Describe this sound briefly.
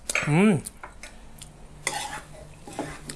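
Metal ladle scraping and clacking irregularly against a nonstick frying pan as shrimp in a thick salted-egg sauce is tossed over low heat.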